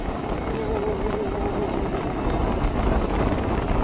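Steady rush of wind buffeting the microphone on a moving motorcycle, with the bike's running noise underneath.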